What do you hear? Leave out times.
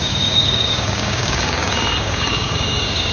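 Steady rumble of road traffic on a busy street, with a few brief, thin high-pitched tones over it.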